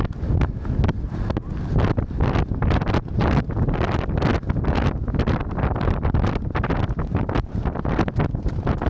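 Heavy wind buffeting the microphone of a camera on a galloping racehorse, with the horse's hoofbeats and gear jolts going by quickly under it.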